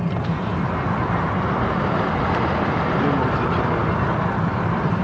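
Steady road and engine rumble inside a moving vehicle, swelling slightly partway through, with one sharp click near the end.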